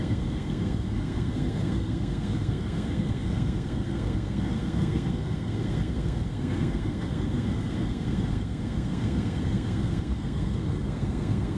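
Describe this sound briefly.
Steady cabin noise of a Boeing 737-700 descending for landing, heard by the wing: its CFM56-7B turbofans and the airflow make an even low rush, with a faint steady hum running through it.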